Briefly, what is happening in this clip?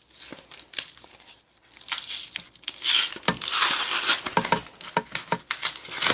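A plastic-and-cardboard trading-card blister pack being torn and pried open by hand: crinkling and crackling packaging with sharp snaps. It starts faint and sparse.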